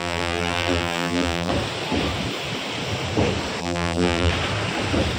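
Wide, fast-moving floodwater flowing across fields: a steady wash of water noise, with wind buffeting the microphone in irregular gusts.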